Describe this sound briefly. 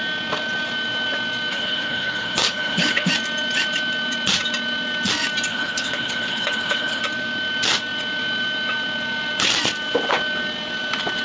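Wire-feed welder welding a steel wheel rim: the arc crackles and buzzes in short bursts, a dozen or so, over a steady whine from the welding machine.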